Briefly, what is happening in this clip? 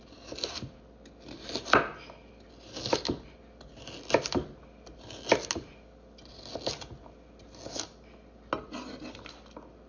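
Kitchen knife chopping carrots on a wooden cutting board.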